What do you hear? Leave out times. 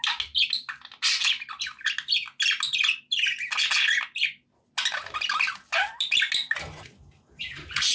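Several budgerigars chattering with squawks and chirps.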